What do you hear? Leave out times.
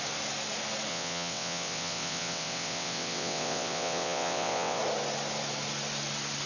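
WashTec SoftWash automatic gantry car wash running: a low machinery rumble.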